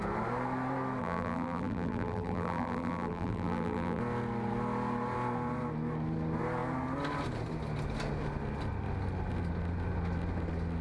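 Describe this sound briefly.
Jokkis (folkrace) car heard from inside the cabin, its engine driven hard with revs climbing and dropping at each gear change.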